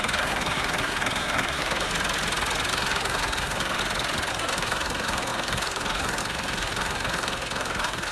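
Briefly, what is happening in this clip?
Massey Ferguson tractor diesel engines running steadily, with a couple of short knocks.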